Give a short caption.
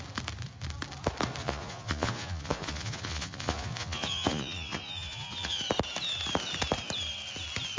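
Fireworks going off at close range: a dense, rapid crackle of firecracker bangs and pops.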